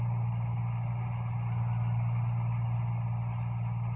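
Tractor engine running at a steady drone as it ploughs the field.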